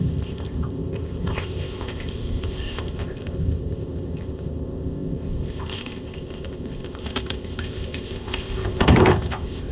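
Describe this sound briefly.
Steady hum of an electric trolling motor pushing a small metal boat.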